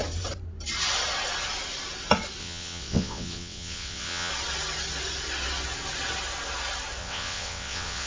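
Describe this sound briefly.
Dosa batter sizzling on a hot tawa as it is spread out in circles with a ladle, the ladle rubbing lightly over the pan.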